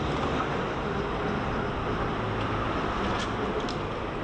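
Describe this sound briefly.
Seibu Shinjuku Line electric commuter train running past close by at a level crossing.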